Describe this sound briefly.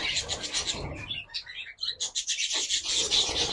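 A flock of budgerigars chattering and screeching, with bursts of wing-flapping and rustling as the birds are caught by hand from their colony cage.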